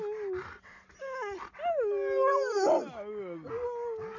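Dog whining and howling in a string of long drawn-out calls that slide up and down in pitch, the loudest about two and a half seconds in falling sharply, the last one held.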